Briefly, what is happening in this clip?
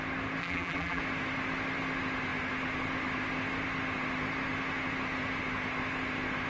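Steady, unchanging hum with a constant low tone, picked up on the crashed quadcopter's onboard camera feed as it lies in the grass.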